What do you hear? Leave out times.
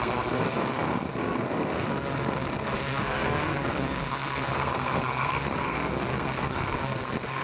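Drone's electric motors and propellers buzzing steadily, heard from the camera on board.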